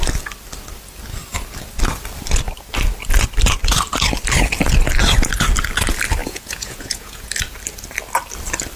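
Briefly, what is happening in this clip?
A dog chewing and biting raw meat fed from the hand, close up: a quick, continuous run of wet chomps, snaps and crunches.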